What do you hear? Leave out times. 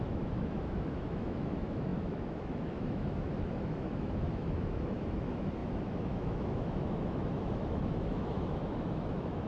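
Ocean surf breaking and washing up the beach, a steady rush that swells and eases gently in loudness.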